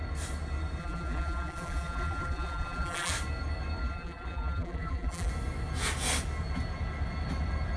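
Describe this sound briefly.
CN freight stack train rolling past at close range, led by EMD SD70ACE diesel locomotives.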